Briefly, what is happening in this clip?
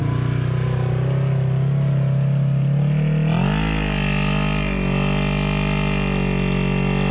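Yamaha Grizzly ATV engine idling.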